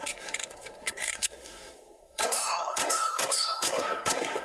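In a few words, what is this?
steel target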